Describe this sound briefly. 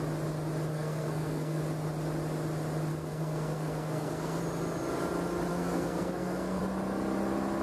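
1999 MasterCraft ProStar 205's direct-drive inboard engine running the boat under way, carrying its ballast bags about 80% full.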